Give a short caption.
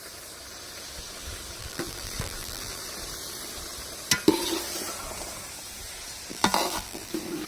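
A metal spatula stirring and scraping a large aluminium pot of chicken feet frying with tomatoes and onions.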